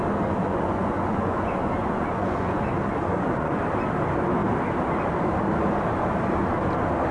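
Steady outdoor background noise, an even rumble with no clear rhythm or pitch, with a few faint short high chirps.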